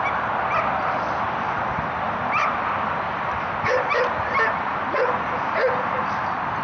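A dog barking, a run of about six short barks from roughly two and a half to five and a half seconds in, over a steady hiss.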